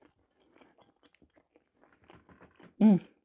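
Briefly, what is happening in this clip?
Close-miked chewing and wet mouth sounds of a person eating boiled potato and herring, with scattered small clicks and smacks. Three brief louder sounds break in.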